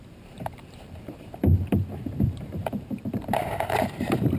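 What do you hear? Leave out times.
Water splashing and knocking around a kayak as a hooked fish thrashes at the surface beside the boat.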